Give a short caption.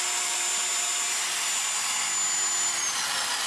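Electric drill with a half-inch masonry bit running steadily as it starts boring into a concrete wall.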